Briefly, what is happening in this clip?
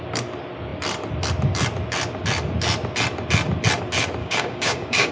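Hand ratchet wrench clicking as it is swung back and forth on a bolt during suspension work.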